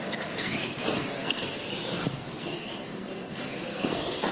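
Electric RC monster trucks racing: high-pitched motor whine rising and falling in short chirps and squeals as they accelerate and turn.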